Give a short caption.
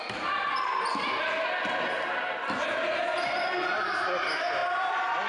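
Basketball game in a large hall: many young voices calling and shouting over one another, with a few basketball bounces on the wooden floor.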